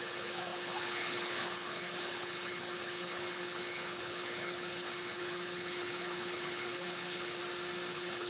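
Injection molding cell machinery running: a steady, even noise with a constant mid-pitched hum and a high whine over a hiss.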